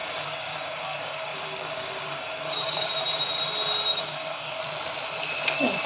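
Mutton frying in an aluminium pressure cooker: a steady sizzle with a steady hum under it, and a high thin whine for about a second and a half in the middle.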